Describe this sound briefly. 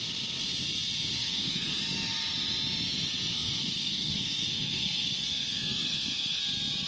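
Zipline trolley pulleys running fast along a steel cable.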